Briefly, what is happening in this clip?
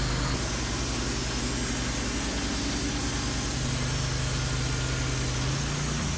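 Wood-Mizer LT15 Wide bandsaw mill running under load, its engine holding a steady note while the band blade saws through an eastern white pine log with a constant hiss.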